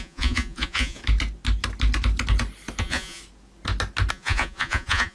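Typing on an Akko 5075B Plus mechanical keyboard with factory-lubricated Akko V3 Cream Blue switches and PBT keycaps: a quick run of keystrokes, a brief pause a little past halfway, then another run.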